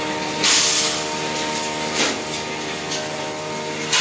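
A vehicle's engine running at a steady speed, a constant droning hum, with a few short bursts of rushing noise.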